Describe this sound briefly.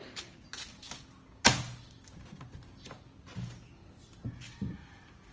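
Irregular clicks and knocks from a roll of packing tape being worked around a styrofoam box.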